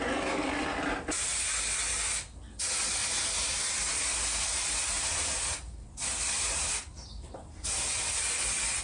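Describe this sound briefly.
Aerosol spray adhesive hissing from the can in about five bursts.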